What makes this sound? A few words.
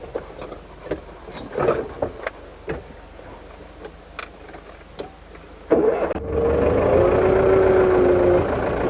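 tractor engine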